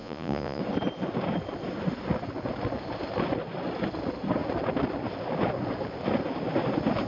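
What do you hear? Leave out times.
Wind buffeting the microphone of a camera carried on a moving bicycle: a loud, unsteady rush of noise with no pitch.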